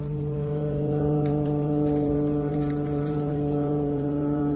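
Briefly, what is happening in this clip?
A few short clucks from backyard hens early on, over a steady high chirr of insects.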